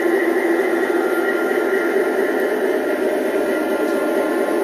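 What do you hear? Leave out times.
Steady rolling rumble of G-scale model intermodal well cars running along the track, the noise of many plastic-bodied cars' wheels on the rails.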